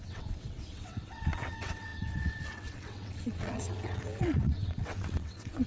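A rooster crows once in the background, a single long held call starting about a second in. A few louder, short low sounds come near the middle.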